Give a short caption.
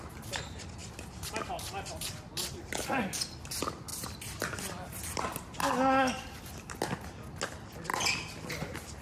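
Pickleball rally: repeated sharp pops of paddles striking the plastic ball, at an uneven pace, with shoes scuffing on the hard court. A few short shouts and calls from the players come in between.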